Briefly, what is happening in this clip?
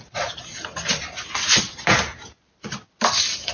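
Cardstock rustling and sliding on a paper trimmer as the sheet is positioned.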